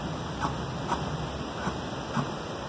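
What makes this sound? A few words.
colored pencil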